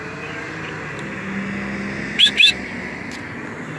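Two short, sharp bird chirps in quick succession about two and a half seconds in, over a faint steady engine hum in the distance.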